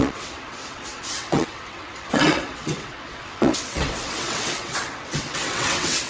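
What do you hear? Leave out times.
Flat cardboard boxes being pulled out of a shipping carton and set down on a wooden workbench.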